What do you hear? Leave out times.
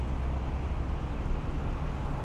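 Engine idling, a steady low drone, over a steady wash of outdoor city noise.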